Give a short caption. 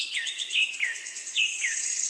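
A chorus of birdsong: many birds chirping and trilling in quick, overlapping phrases that swell and fade.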